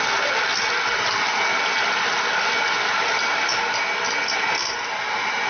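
Electric hand mixer running at high speed, its beaters whipping eggs to a foam in a stainless steel bowl: a steady motor whine with the whirr of the beaters, and a run of light clicks in the second half.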